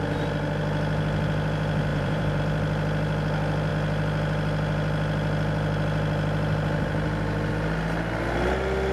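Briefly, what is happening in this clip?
Bobcat S300 skid steer's Kubota four-cylinder diesel engine running at a steady speed.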